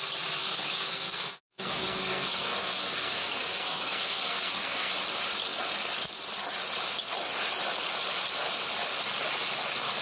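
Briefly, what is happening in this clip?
Ground spice paste frying in mustard oil in a steel kadai, a steady sizzle throughout as it is stirred with a spatula.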